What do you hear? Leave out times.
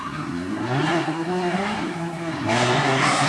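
Suzuki Swift rally car's engine revving hard through the gears through a series of bends, its pitch climbing and dropping sharply with each shift and lift.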